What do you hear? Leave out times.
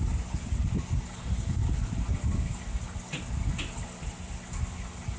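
Aquarium water noise: a submersible pump and air-stone bar running, the water gurgling and bubbling unevenly over a steady low hum.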